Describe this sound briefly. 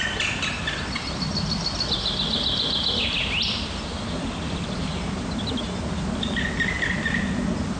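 Black woodpecker nestling at the nest hole giving repeated begging calls.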